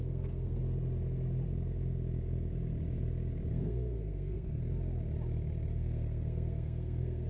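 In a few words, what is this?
motorcycle engine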